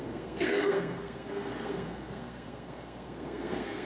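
A single loud cough about half a second in, with a brief voiced tail, over low room noise.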